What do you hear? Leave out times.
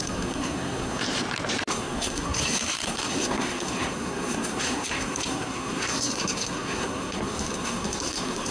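Small metal split rings and bottle caps clinking and rattling as they are handled and worked with split-ring pliers: a scatter of light metallic clicks and tinkles.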